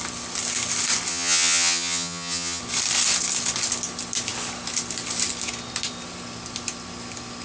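Clear plastic sheeting hanging from a plastic cup crinkles as the cup is handled: two longer rustles about one and a half and three seconds in, with scattered small clicks and crackles between them.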